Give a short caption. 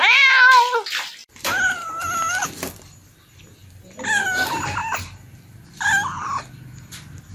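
Domestic cats meowing.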